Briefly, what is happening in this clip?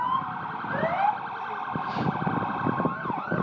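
Sirens on several fire and rescue vehicles sounding at once, overlapping slow rising-and-falling wails with stretches of fast yelp.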